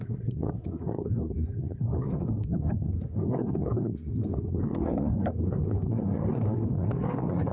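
Footsteps crunching on dry, loose dirt with a steady rumble of wind on the phone's microphone, the rumble growing stronger from about halfway through.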